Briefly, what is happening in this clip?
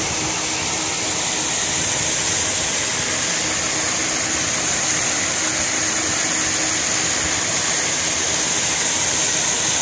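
Paddlewheel aerators on a shrimp pond running steadily: a constant motor hum over the even rush of churned, splashing water.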